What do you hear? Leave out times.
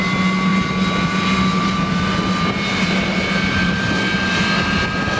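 English Electric Lightning's Rolls-Royce Avon turbojet starting.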